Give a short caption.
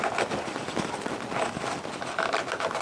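A birch bark container being handled while its wooden bottom is pressed into place: dry bark rubbing and scraping, with many small clicks.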